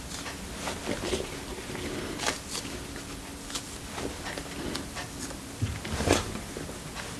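Fresh shiitake mushrooms being torn apart by hand: faint, irregular soft snaps and crackles, with a louder crackle about six seconds in.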